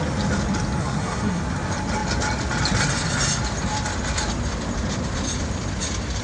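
1903 Sydney tramway freight car running past on the rails, its traction motors and steel wheels heard together. A faint steady whine dies away about halfway through, with scattered light clicks from the wheels and running gear.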